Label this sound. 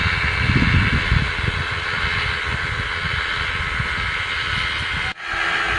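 paramotor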